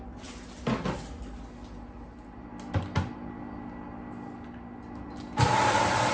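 Two pairs of light knocks, about one and three seconds in, then the kitchen tap is turned on about five and a half seconds in and water runs steadily into a stainless steel sink.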